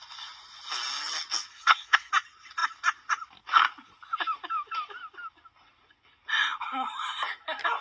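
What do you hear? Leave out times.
The soundtrack of a funny-animal clip compilation playing through a tablet's small speaker: people laughing and talking in short, uneven bursts, with a few sharp knocks, the sound changing as the clips change.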